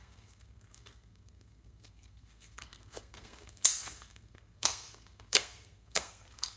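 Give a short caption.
Hands squeezing and kneading thick pink slime.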